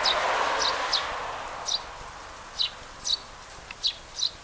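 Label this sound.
sparrow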